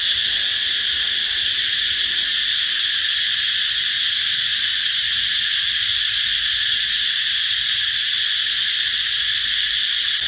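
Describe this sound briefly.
A steady, high, unbroken insect chorus droning without pause.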